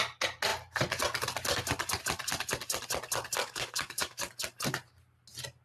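A tarot deck being shuffled by hand: a fast run of card clicks and snaps, about nine a second, lasting about five seconds and stopping shortly before the end.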